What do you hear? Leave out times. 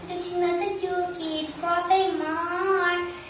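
A young girl singing solo without accompaniment, in sung phrases with short breaths between them.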